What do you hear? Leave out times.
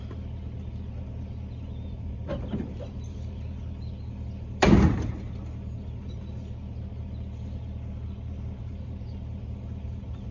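A vehicle engine idles with a steady low hum under scattered metal clunks.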